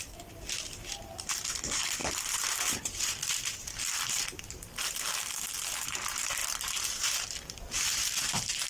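A paper sewing pattern and the fabric beneath it rustling and crinkling as hands smooth the pattern flat and pin it down. The rustling comes in several long stretches, with a few light taps between them.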